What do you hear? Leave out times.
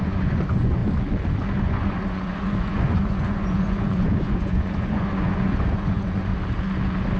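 Wind buffeting the camera microphone on a moving bicycle.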